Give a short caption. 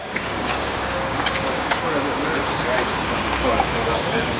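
Outdoor street ambience: a steady low rumble of road traffic with faint voices in the background and scattered light clicks and knocks.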